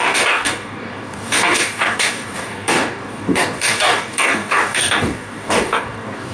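Air hockey strikers hitting a red puck back and forth on a homemade wooden air hockey table, the puck clacking off the wooden rails: quick clusters of sharp clacks over a steady low hiss.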